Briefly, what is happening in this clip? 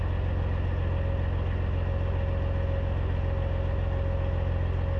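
The Caterpillar C15 diesel of a Peterbilt 379 semi runs steadily at low revs while reversing.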